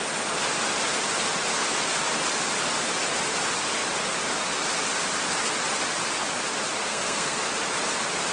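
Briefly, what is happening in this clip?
Heavy rain falling steadily on leafy ground plants and bare soil, a continuous even hiss with no breaks.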